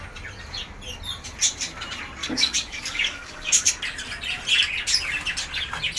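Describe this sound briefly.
A flock of caged small parrots, budgerigars among them, chirping and chattering continuously.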